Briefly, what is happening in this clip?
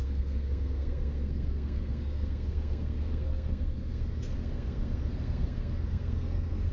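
Interior noise of a moving double-decker bus: a steady low engine rumble and road noise.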